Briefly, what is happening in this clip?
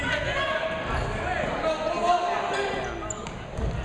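Volleyball play on a hardwood gym court: voices of players and onlookers calling and talking over one another.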